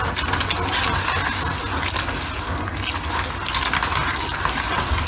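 Gloved hand squishing and mashing a thick mix of tahini, oil, ground walnuts and powdered sugar in a plastic bowl: irregular wet squelching with small clicks, and a sharper tap near the end.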